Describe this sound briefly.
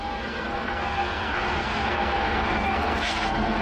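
Diesel locomotives of a BNSF intermodal freight train approaching and passing.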